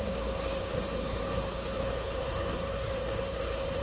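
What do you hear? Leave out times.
Norwood LumberPro HD36 portable bandsaw mill running steadily at full speed, its engine and band blade holding an even pitch as the head is pushed through a pine log.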